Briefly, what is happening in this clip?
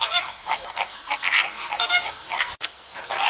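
A flock of greater flamingos calling.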